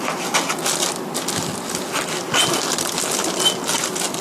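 Kitchen knife cutting the fat off a piece of pork neck on a plastic cutting board: irregular faint clicks of the blade on the board, mixed with crinkling of a thin plastic glove on the hand holding the meat.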